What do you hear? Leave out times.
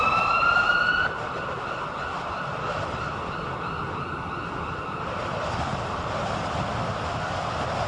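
Emergency-vehicle siren wailing, its pitch slowly rising and falling in long sweeps two and a half times.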